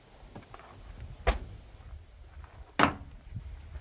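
Two sharp knocks, about a second and a half apart.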